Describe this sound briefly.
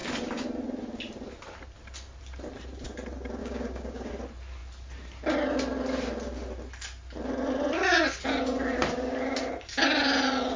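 Belgian Shepherd puppies growling as they play-fight, in long growls broken by short pauses.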